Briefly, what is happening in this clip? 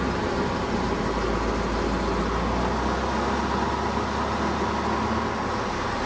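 1970 Ford 352 V8 engine running on hydrogen gas alone, with no gasoline in the system.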